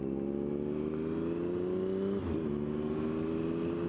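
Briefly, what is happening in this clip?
Triumph Speed Triple 1050's three-cylinder engine heard from the rider's seat.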